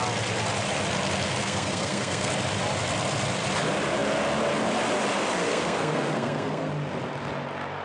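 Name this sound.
dragster engine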